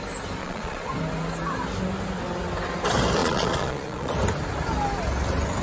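Bus engine running with a low steady drone as the bus drives through a shallow river ford and climbs out onto the road. About two and a half seconds in there is a loud, short hiss, and voices can be heard in the background.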